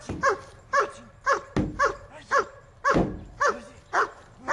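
German Shepherd on a leash barking repeatedly, about two barks a second, worked up for bite work.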